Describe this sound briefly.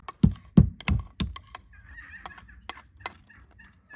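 Walnuts being cracked with a stone on a wooden stump: repeated sharp knocks.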